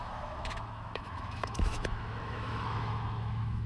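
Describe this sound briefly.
Hand tools clicking and clinking on metal as the front strut and suspension parts of a BMW E36 are unbolted, with a ratchet working a strut-top nut.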